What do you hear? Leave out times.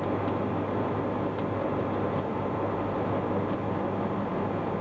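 Running noise of the GoldenPass Panoramic electric train heard from the seats at the front of the carriage.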